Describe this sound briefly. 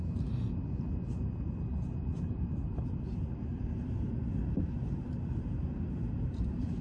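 Cabin noise inside a Hokuriku Shinkansen train.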